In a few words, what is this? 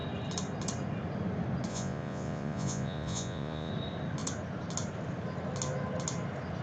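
computer mouse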